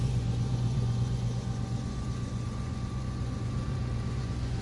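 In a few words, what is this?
diesel locomotive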